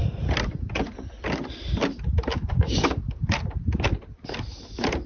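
Footsteps on a wooden boardwalk, a steady walking pace of about two steps a second.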